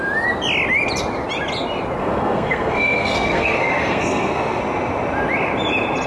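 Birds chirping outdoors over a steady background hiss: short rising chirps at first, then longer held whistling notes.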